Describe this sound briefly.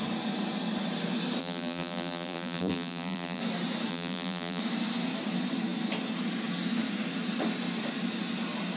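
Neato XV-25 robot vacuum cleaner running, a steady whirr of its suction fan and brush.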